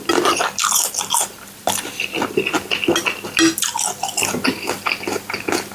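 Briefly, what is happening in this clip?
Irregular crunching of food, with scattered clicks and clinks of utensils against dishes.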